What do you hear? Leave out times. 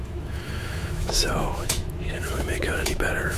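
Close, soft whispering into the microphone, broken by frequent short clicks from gum chewing and from baseball cards being flipped in the hands.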